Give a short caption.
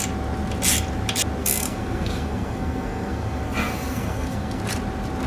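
Small ratchet wrench clicking in short spells as the motorcycle's battery terminal bolts are tightened, mixed with scattered clicks and rustles of wiring being handled, over a steady hum.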